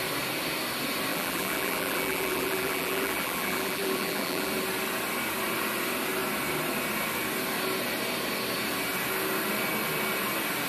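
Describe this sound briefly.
Workhorse upright vacuum cleaner running steadily as it is pushed over carpet: an even motor noise with a faint steady whine.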